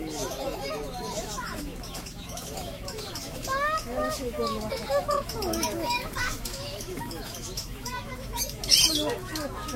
Via Federigi 55047 Querceta (LU) - Italy - A walk at the fair. Fiera di S.Giuseppe, Querceta. Birds sellers.
A walk through the fair. The birds sellers. A north african woman on the phone.
19 March 2018, 11:30